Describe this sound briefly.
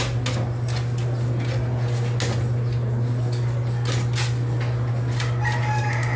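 Scattered light clicks and taps from handling the loose white plastic side cover of a portable air conditioner, over a steady low hum.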